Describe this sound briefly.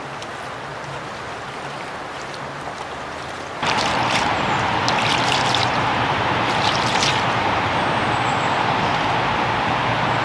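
Running water of a stream.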